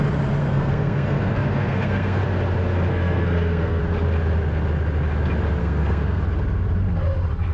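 Snowmobile engine running steadily under way, its pitch dropping a little about seven seconds in as it eases off.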